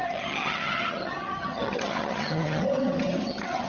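Basketball dribbled on an outdoor concrete court: a run of sharp bounces in the second half, mixed with the voices of players and spectators.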